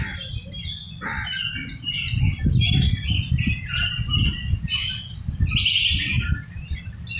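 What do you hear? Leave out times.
Many birds chirping and calling without pause, a busy chorus of short high calls.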